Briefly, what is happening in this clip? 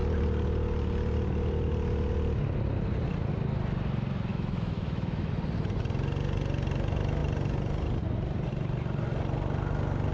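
Kart engine heard onboard, running at speed.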